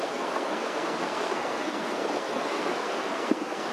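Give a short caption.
Steady rushing of flowing water, like a mountain creek, an even, unbroken noise throughout.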